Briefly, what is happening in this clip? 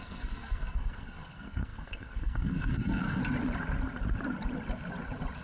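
Scuba diver breathing through an open-circuit regulator underwater.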